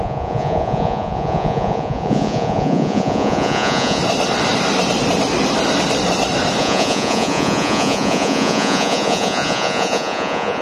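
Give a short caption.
Tokyo Metro 9000 series train passing through without stopping.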